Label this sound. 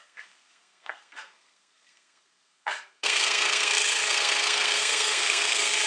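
jigsaw, belt sander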